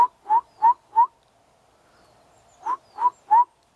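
An animal giving short, loud, rising calls: four in quick succession, then a pause of about a second and a half, then three more.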